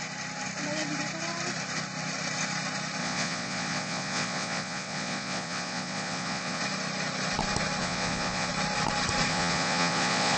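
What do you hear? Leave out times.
Small engine of a walk-behind rice reaper running steadily as it cuts standing paddy, growing louder as the machine comes closer.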